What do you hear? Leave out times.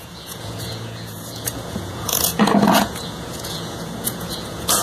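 Steel scissors handled and snipping the thread and ribbon ends of a ribbon hair bow.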